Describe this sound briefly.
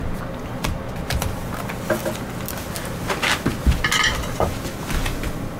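Trading cards being handled and sorted at a table: faint scattered clicks and taps, with a few brief rustling swishes of cards sliding.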